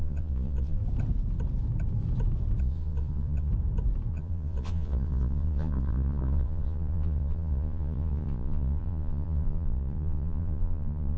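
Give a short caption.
Car driving, heard from inside the cabin: a steady low rumble of engine and road noise.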